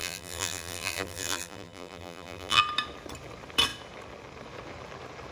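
A metal spoon stirring a boiling ground-coconut curry base in a pan, scraping and clicking against the pan, then two ringing metal clinks about a second apart. After that the curry bubbles steadily.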